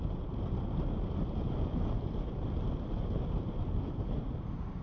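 Honda Fit driving with the driver's window open: steady engine and road rumble with wind buffeting the microphone, easing off slightly near the end.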